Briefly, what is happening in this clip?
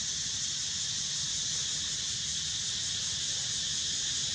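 A steady high hiss with a low rumble beneath it, an even outdoor background that does not change.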